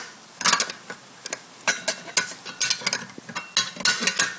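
Stainless steel parts of a meat tenderizer clicking and ticking against each other as a stainless plate is fitted under its bladed rollers: irregular light metal clicks, with a few sharper ones near the end.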